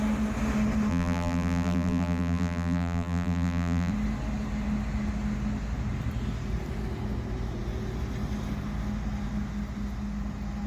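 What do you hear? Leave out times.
Diesel engine of a BNSF GE ES44AC locomotive running as the rear distributed-power unit of a loaded coal train, a steady drone over a low rumble that slowly fades as it pulls away.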